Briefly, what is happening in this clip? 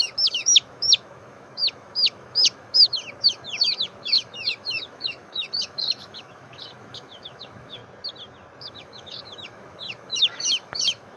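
A baby chick peeping loudly and insistently.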